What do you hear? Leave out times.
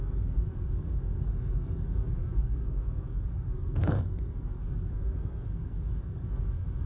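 Steady low road rumble of a car driving on a wet road, heard from inside the cabin.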